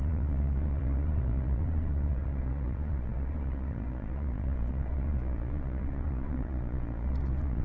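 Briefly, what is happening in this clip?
Steady road and engine noise of a car driving, heard from inside its cabin: a low drone over tyre rumble.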